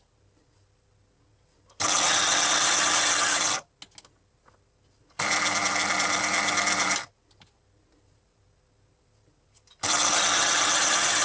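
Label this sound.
lathe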